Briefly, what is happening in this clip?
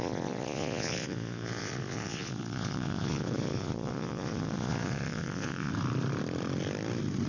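Several motocross dirt bikes racing, their engines revving up and down in overlapping rising and falling whines as they pass.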